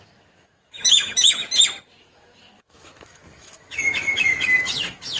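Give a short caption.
Bird chirping.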